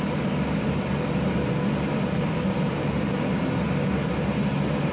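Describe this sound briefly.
Vintage side-button electric hand dryer running: a steady hum from its fan motor over the rush of blown air, unchanging throughout.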